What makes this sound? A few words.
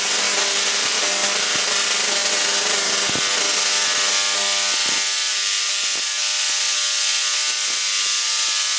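Tesla coil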